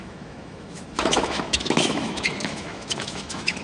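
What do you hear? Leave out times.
Tennis rally on a hard court: sharp racket strikes and ball bounces.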